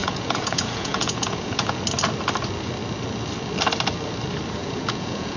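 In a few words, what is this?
clicks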